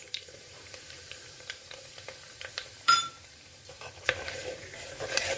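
A steel spoon stirring spice powders into hot oil in a soapstone kal chatti, with light scraping and clinks of metal on stone over a faint sizzle. There is one sharper, briefly ringing clink about three seconds in.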